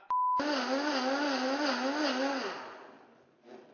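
A short beep, then a countertop blender runs at high speed, crushing ice into a frozen cocktail. Its motor pitch wavers up and down as the load shifts. About three seconds in it winds down and stops.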